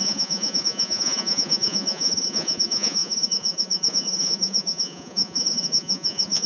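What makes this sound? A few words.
insect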